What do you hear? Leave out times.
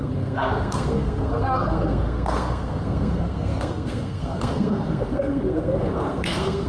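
Sepak takraw ball being kicked back and forth in a rally.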